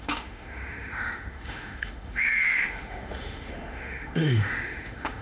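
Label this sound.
dishes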